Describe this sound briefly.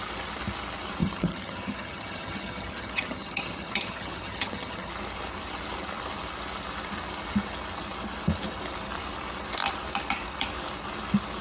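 Chicken pieces sizzling in a stainless steel pot: a steady hiss with scattered sharp pops.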